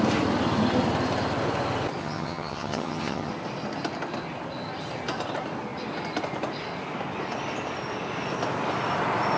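Chain-and-sprocket rotisserie turning spits of ducks over charcoal: a steady mechanical rattle with scattered clicks.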